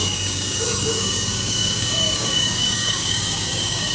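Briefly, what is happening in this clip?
Toy remote-control helicopter's small electric motor and rotor whirring steadily, with a thin high whine.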